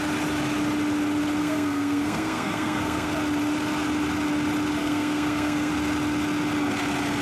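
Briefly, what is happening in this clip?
Harsco 6700SJ2 rail tamping machine running steadily with a strong engine and hydraulic hum. The hum's pitch sags briefly several times as the tamping tools work the ballast.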